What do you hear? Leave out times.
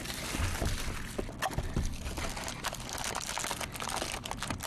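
Trading-card packs and cardboard boxes being handled: a steady crinkling and rustling of wrappers, broken by many small clicks and taps.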